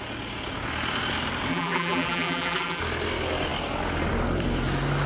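A motor vehicle's engine running close by, with road noise swelling about half a second in and the engine note starting to climb slowly near the end.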